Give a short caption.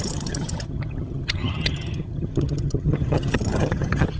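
Kayak being paddled: paddle strokes splashing and water rushing past the hull, over a low wind rumble on the microphone.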